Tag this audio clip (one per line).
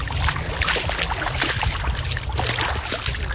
shore
water
footsteps
splash
ocean
beach